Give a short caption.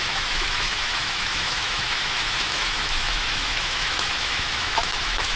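Slices of pork sizzling in a metal wok: a steady frying hiss with scattered small pops and crackles, and a couple of dull bumps along the way.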